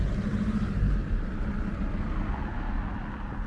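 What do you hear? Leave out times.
Car engines running at low speed close by, with a steady low rumble.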